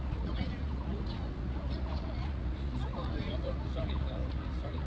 At the university, Bird sounds, Goose calls, pigeon
Taipei City, Taiwan, 4 March, 16:30